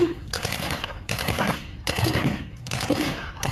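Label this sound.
paintball gun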